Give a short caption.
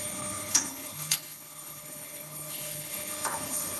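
Automatic lock-shell drilling machine running while drilling pin holes in brass lock cylinder shells. A steady machine hum is broken by a series of sharp clicks and knocks from the fixture and tooling.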